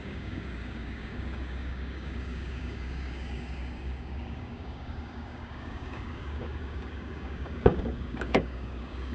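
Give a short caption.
Steady low outdoor rumble.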